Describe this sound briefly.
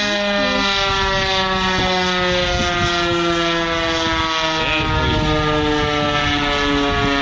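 Fire station siren winding down, one long wail falling slowly and steadily in pitch: the turnout alarm calling out the volunteer firefighters.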